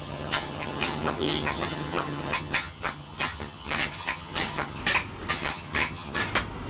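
Hammer striking steel in rapid rhythmic blows, sharp metallic clinks about two a second at first, quickening to about four or five a second from about one and a half seconds in.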